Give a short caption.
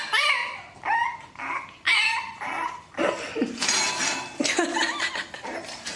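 A pet animal calling over and over: a series of short, high whines and yelps that bend and waver in pitch.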